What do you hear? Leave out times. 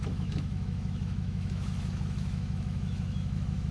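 Pickup truck engine idling steadily.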